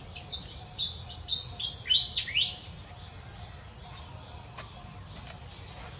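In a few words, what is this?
bird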